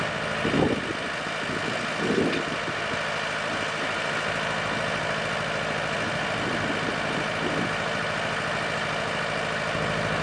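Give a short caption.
Steady hiss of steam escaping from a small narrow-gauge steam locomotive standing in steam.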